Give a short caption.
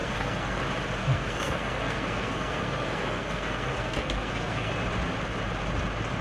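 Heavy rain falling on a car's roof and windshield, heard from inside the cabin as a steady hiss with occasional short low thumps.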